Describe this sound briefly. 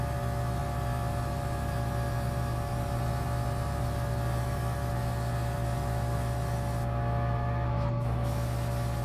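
A steady machine hum with an even hiss.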